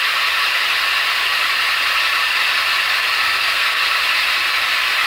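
Tsunami sound decoder in an HO-scale Atlas GE U-boat diesel model, playing the GE prime mover's engine sound through the model's small speaker as the locomotive runs slowly: a steady, even engine sound.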